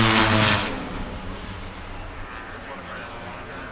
Silverstone Circuit, Towcester, UK - british motorcycle grand prix 2022 ... moto three
british motorcycle grand prix 2022 ... moto three free practice two ... zoom h4n pro integral mics ... on mini tripod ...